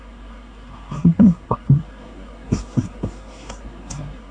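Steady electrical hum from the sound system, with a scatter of short clicks and knocks in the middle of the stretch.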